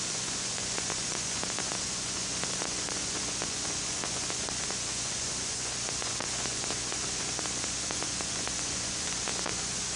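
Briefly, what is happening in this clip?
Steady hiss of videotape recording noise with a faint low hum and scattered small clicks; no sound from the scene itself.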